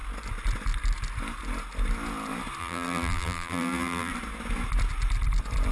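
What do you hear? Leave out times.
KTM enduro motorcycle engine heard from on the bike, revving up and down as the rider works the throttle over rough, muddy forest track, with wind rumbling on the microphone.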